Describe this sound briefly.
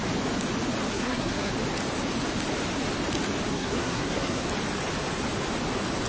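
Military transport helicopter running on the ground close by, its turbine engines and turning rotor making a steady, even roar with rotor-wash wind.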